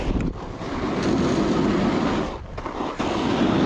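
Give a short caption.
Coiler Nirvana alpine snowboard carving turn after turn on groomed snow.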